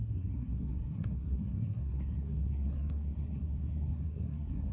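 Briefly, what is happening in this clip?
Steady low rumble of a boat under way on a river.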